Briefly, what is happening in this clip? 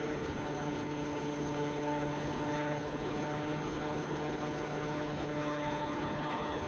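Motor and propeller of a small R/C flying wing heard from its onboard camera: a steady buzz with a thin high whine over wind rush.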